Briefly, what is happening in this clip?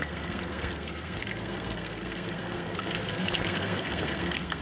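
Battered prawns deep-frying in hot peanut oil: a steady sizzle and bubbling with small crackles.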